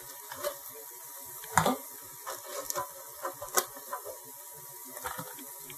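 Soft clicks and taps of silicone-tipped kitchen tongs gripping crispy chicken wings in an air fryer basket and setting them down in a glass bowl, with the sharpest taps about one and a half and three and a half seconds in.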